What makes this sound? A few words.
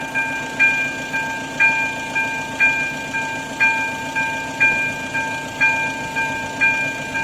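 crossing bell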